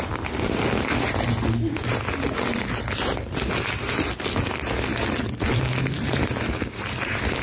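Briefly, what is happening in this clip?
Lined notebook paper and a clear plastic bag being crumpled and pulled open by hand: continuous irregular crinkling and rustling.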